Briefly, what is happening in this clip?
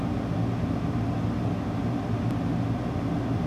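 A steady low hum of a small motor running evenly, with no clicks or other events standing out.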